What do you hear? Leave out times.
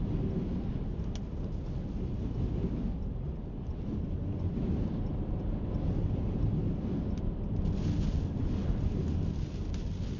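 Thunderstorm wind and rain.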